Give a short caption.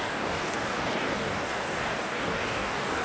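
Steady, even rushing of a mountain stream running through the gorge.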